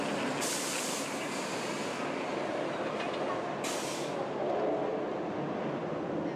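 Steel roller coaster train (Intamin hydraulic-launch Kingda Ka) running along its track, a loud steady rushing rumble, with two brief hissing bursts about half a second in and about three and a half seconds in.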